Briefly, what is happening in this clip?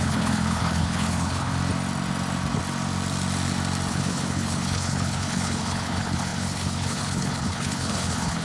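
John Deere 440 crawler dozer's engine running steadily as the machine works a pile of dirt, its pitch shifting a few times.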